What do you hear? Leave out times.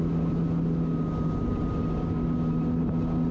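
Kawasaki Ultra 310LX jet ski's supercharged four-cylinder engine running steadily at a cruise of about 55 km/h, a constant hum with a thin steady whine above it, over a rush of water and wind.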